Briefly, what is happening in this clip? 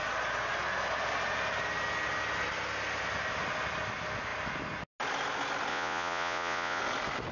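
Detroit Diesel Series 60 12.7 L inline-six diesel of a Freightliner C120 semi tractor running steadily.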